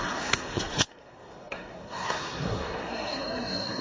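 A sharp click about a second in, then an Otis Gen2 elevator's doors sliding open, with a thin steady whine.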